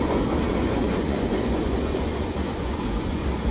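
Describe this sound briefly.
Railroad cars rolling past on the rails, a steady rumble of wheels on track that swells and eases slightly.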